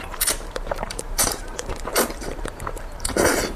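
A person slurping and chewing a mouthful of rice noodles: a run of short wet mouth clicks, with a louder, longer one about three seconds in.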